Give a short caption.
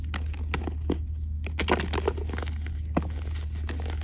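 Dry, crusty dirt chunks crumbling and crunching in a hand.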